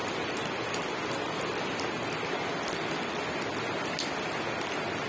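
Fairly heavy rain falling steadily, an even hiss with scattered sharper drops ticking on nearby surfaces; two louder drops land about four seconds in.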